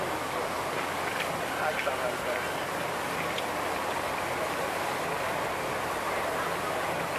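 Busy city street noise: a steady wash of traffic with indistinct voices of passers-by.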